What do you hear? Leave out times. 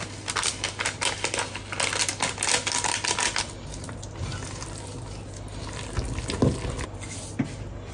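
A plastic snack-style packet crinkling as candied orange bits are shaken out of it into a stainless-steel pot of carrot cake batter, giving a rapid run of crackly ticks.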